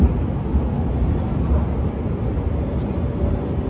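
Toyama Chiho Railway De8000-series tram running away along the street track, a steady low rumble.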